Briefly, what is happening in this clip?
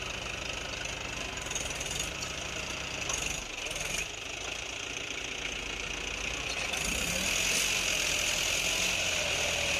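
Tractor diesel engines running steadily under load, a red Mahindra on steel cage wheels towing a stuck John Deere out of deep mud by rope.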